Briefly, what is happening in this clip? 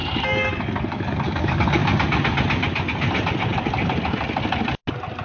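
Power tiller's single-cylinder diesel engine running steadily with a rapid, even knock as the machine drives along the road.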